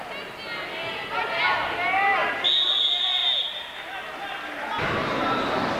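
Voices of the crowd and coaches echo in a gymnasium. About halfway through, a single steady high-pitched whistle blast lasts about a second. Near the end the crowd noise jumps abruptly louder.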